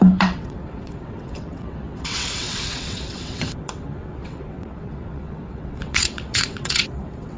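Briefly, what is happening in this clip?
Kitchen food-prep sounds.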